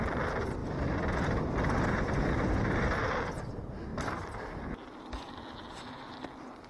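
Wind rushing over an action camera's microphone and a downhill mountain bike's tyres rolling fast over a dirt trail, a steady noisy rush. The deep rumble drops away suddenly about four and a half seconds in, leaving a thinner rush.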